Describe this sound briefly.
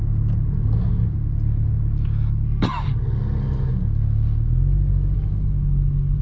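Car engine running at low revs with a steady low rumble.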